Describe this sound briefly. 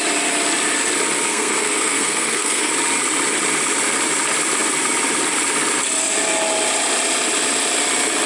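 A homemade belt-driven drum sander runs steadily, its drum of stacked wooden discs turned by an electric motor, with a constant hiss as thin wooden cage bars are pressed against the drum to flatten and true them.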